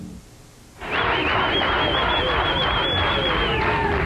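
Studio audience cheering and clapping, with one long, shrill, slightly wavering whistle held for nearly three seconds. It starts suddenly about a second in, after a brief hush.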